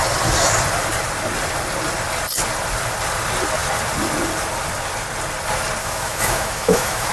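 Small kitchen handling sounds as chicken stock cubes are unwrapped and mixed into a glass bowl of hot water: one short sharp rustle about two seconds in, then a couple of light knocks near the end, over a steady faint hiss.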